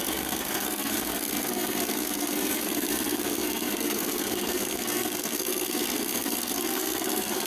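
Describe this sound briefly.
Drag-racing car engines idling steadily at the starting line.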